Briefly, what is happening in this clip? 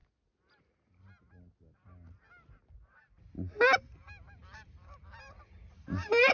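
Canada goose honking.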